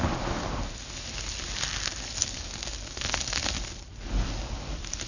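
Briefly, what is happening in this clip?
Dry, crumbled recycled soap chips being scooped, squeezed and crushed in bare hands: a crisp, crackling crunch, broken by a few brief pauses between handfuls.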